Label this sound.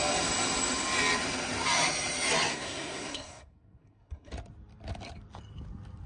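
band saw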